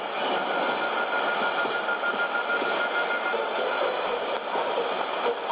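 Shortwave AM reception on 7330 kHz through a Sony ICF-2001D receiver's speaker: a weak signal buried in heavy static hiss, with a faint broken whistle for about three seconds early on.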